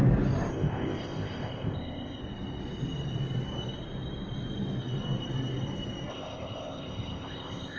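New York City subway train moving along the station platform with a steady rumble. From about two seconds in, its wheels squeal on the rails with a high, wavering pair of tones.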